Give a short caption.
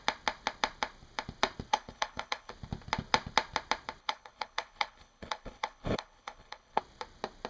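Fingertips tapping on a clear textured plastic sheet.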